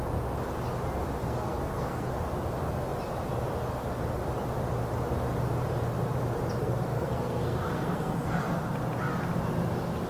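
Crows cawing from the treetops, with two short caws about a second apart near the end, over a steady low background rumble.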